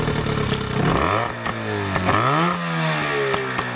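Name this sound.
outboard motor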